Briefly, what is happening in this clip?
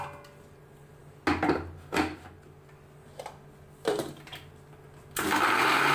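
Steel bowl and stainless steel mixer jar clanking a few times as lemon pulp is tipped in and the jar is set on its base.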